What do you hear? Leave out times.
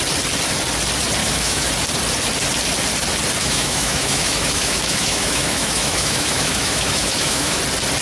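Heavy rain falling onto wet concrete pavement and puddles: a steady, dense hiss of drops splashing.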